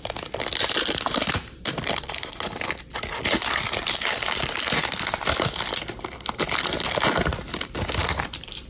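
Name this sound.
card pack wrapper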